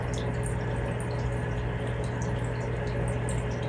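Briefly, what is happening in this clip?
Aquarium filter water trickling and dripping, with many small irregular high ticks over a steady low hum from the pump.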